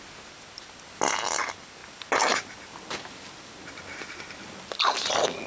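Three short, breathy bursts of stifled laughter close to the microphone, the last the longest.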